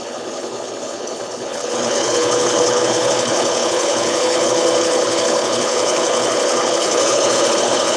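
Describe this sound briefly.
Car alternator converted to a three-phase electric motor, run off three 12-volt batteries in series through a controller, spinning its belt drive and jackshaft with no load, since the chain to the rear wheel is not fitted.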